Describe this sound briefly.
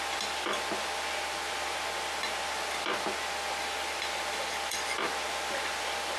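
Scattered light clicks and taps of a thin plastic tool against a plastic tray as it presses and shapes soft candy-dough fries.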